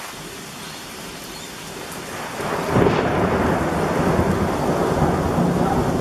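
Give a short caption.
Thunderstorm: heavy rain falling with thunder.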